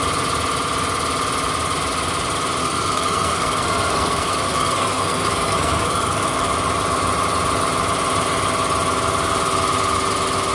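An engine idling steadily, a constant hum with a steady whine over it that does not change.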